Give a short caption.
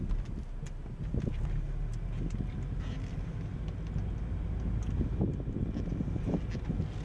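Steady low rumble of a car driving slowly, heard from inside the cabin, with a few light knocks.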